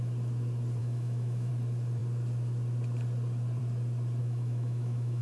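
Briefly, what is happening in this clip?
Montgomery Ward (Evergo) ceiling fan running with a steady low motor hum.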